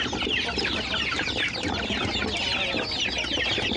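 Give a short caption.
A flock of young ayam kampung (Indonesian native village chickens) calling all at once, a dense, continuous high-pitched chatter of many short peeps and cheeps.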